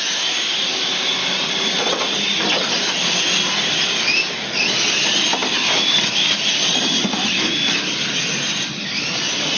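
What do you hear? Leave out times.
R/C monster trucks racing.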